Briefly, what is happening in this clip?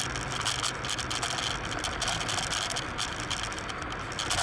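Road noise inside a moving car, full of irregular clattering and rattling.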